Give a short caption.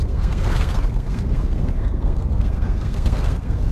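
Wind buffeting the microphone in a steady low rumble.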